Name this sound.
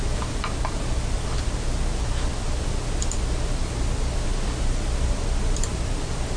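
clicks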